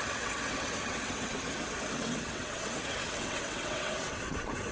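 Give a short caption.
Band saw ripping a log lengthwise.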